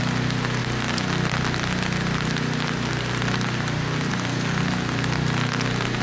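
Rain falling, a steady hiss scattered with many small sharp ticks of drops striking, over a low steady hum.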